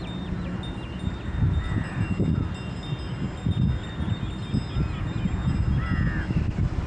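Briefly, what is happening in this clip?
Birds calling in short chirps and brief calls, with wind gusting in low thumps on the microphone.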